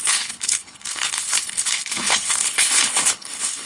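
Bubble wrap being pulled open and crumpled by hand to free a small stone carving: quick, irregular crinkling and crackling.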